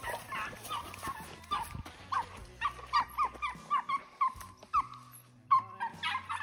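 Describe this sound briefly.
A pack of hounds baying in many short, overlapping calls.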